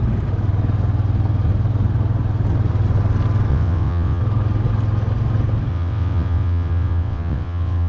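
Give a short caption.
ATV engine running steadily as the quad rides along a gravel track: a constant low drone with a fainter whine above it.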